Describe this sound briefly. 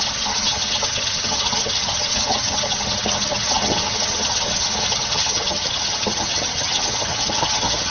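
Kitchen faucet running steadily into a stainless steel sink, the stream splashing as a fountain pen is rinsed under it to flush out the ink.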